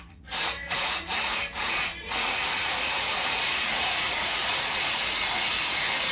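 Cordless impact wrench taking bolts out of an engine's rear mounting plate: four short bursts, then one steady run of about four seconds, then a few more short bursts near the end.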